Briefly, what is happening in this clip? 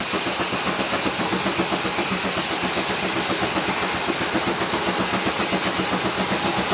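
Steam traction engine running under belt load, its exhaust beating in a fast steady rhythm.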